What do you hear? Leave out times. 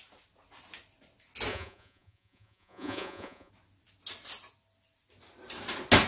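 Kitchen handling noises: about five separate knocks and clunks with quiet gaps between them.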